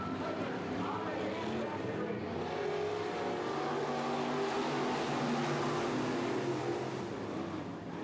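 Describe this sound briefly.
Several IMCA Sportmod dirt-track race cars' V8 engines running around the oval.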